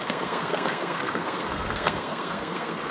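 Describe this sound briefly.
Steady rushing of a flowing stream.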